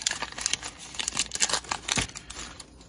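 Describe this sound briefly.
Foil Pokémon Shining Legends booster pack being torn open, its wrapper crinkling in quick rustles.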